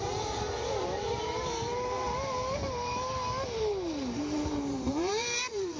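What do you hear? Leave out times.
Kart cross buggies' motorcycle engines racing at high revs, several at once.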